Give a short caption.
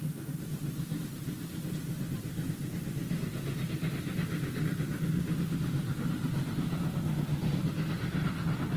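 Steam train passing: the DB class 01.10 steam locomotive 01 1066 running with a hiss of steam, and a long train of coaches rolling by with wheels clacking over the rail joints.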